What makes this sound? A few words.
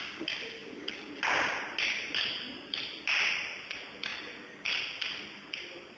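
tapping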